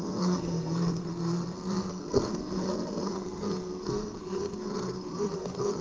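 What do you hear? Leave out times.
Electric motor and gear whine of a radio-controlled scale rock crawler working over creek-bed rocks, getting louder as it passes close by.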